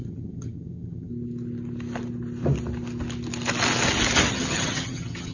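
Fabric pet tunnel rustling loudly for about two seconds as it is shifted with a red fox moving inside it, after a soft thump a little before.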